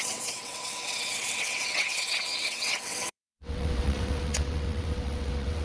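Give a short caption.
CNC plasma cutting table cutting steel plate: a steady machine hum.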